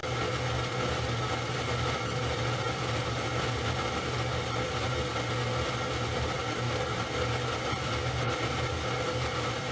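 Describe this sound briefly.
Super 8 film projector running: a steady mechanical whirr with a constant hum that does not change across the cuts in the film.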